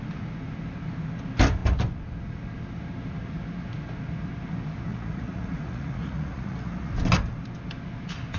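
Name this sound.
impact driver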